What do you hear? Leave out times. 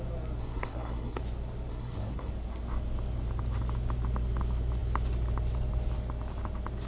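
Shop interior ambience.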